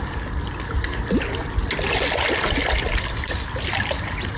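A large hooked rohu carp splashing in shallow water as it is brought in to the bank by hand, with one brief flurry of splashes about halfway through, over a low steady lapping of water.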